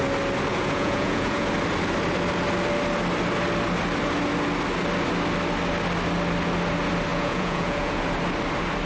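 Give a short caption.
Diesel train engine running steadily and loudly.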